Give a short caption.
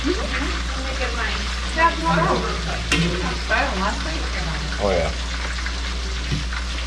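Food frying in hot oil in a skillet: a steady sizzle, with metal tongs stirring and turning the pieces.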